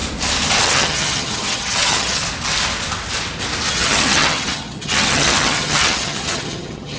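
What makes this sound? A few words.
plastic wrap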